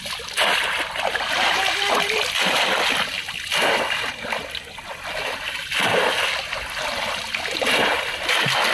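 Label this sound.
water splashing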